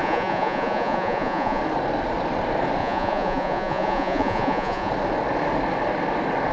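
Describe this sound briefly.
Airport ramp noise from aircraft machinery.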